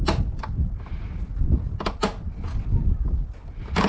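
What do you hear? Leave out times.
Wind rumbling on the microphone, with irregular sharp clicks and taps of a screwdriver turning the plastic screws on a plastic air filter housing.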